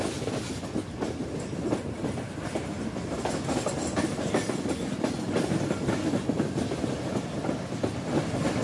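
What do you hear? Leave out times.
Passenger train running at speed, heard from an open coach doorway: a steady rumble with the wheels clattering rapidly over rail joints.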